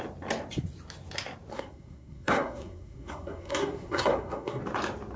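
Socket wrench on an extension turning out motorcycle seat bolts: faint, irregular metallic clicks and clinks, with one sharper click about two and a half seconds in.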